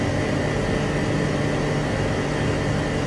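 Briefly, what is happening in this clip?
Steady hum and hiss of kitchen machinery, with a few faint clinks as a ladle stirs a large steel cooking pot.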